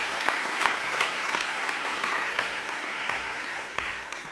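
Large audience applauding, the clapping fading out near the end.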